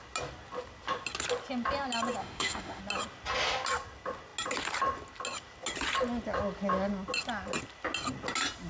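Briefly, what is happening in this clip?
Metal spoon stirring and tossing a sausage salad in a stainless steel mixing bowl, scraping and clinking against the metal.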